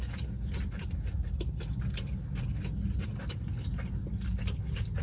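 Close-up chewing of a chicken salad sandwich: many small mouth clicks and smacks over a low steady hum inside the car.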